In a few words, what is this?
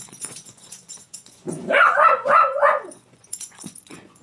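dog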